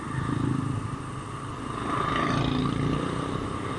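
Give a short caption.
Motorcycle engine running and street traffic heard while riding, a steady low rumble with several louder swells.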